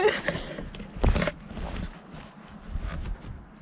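Footsteps and rustling through grass and garden plants, with a short snatch of a voice at the start and a single louder thump a little over a second in.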